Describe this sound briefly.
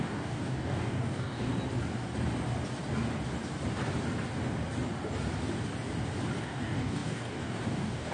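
Tissue paper production line machinery running: a steady, dense mechanical clatter and hum of the folding, conveying and packing machines.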